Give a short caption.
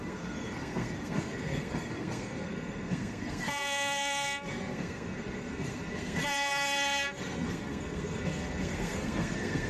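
Diesel-hauled train of empty flat wagons rolling past with a steady rumble and wheel clatter.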